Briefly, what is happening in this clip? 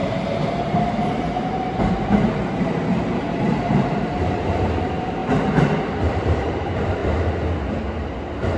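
521 series electric multiple unit pulling out and accelerating. Its VVVF inverter motors give a whine that rises slowly in pitch, over rumbling and clattering wheels on the rails as the cars pass.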